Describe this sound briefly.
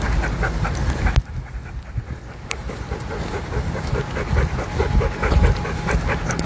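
Dog panting quickly and steadily while walking on a leash, with low rumbling on the microphone.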